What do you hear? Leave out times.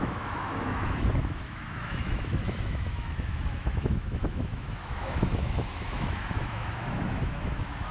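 Wind buffeting the microphone in uneven gusts, over the hiss of road traffic passing on a wet road surface.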